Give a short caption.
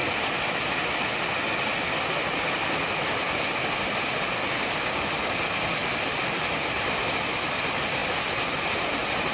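Small woodland waterfall splashing and rushing steadily over rock.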